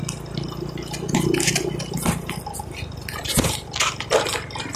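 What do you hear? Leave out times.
Motorcycle ride: a low engine hum under a steady crackle of taps and rustling on the microphone.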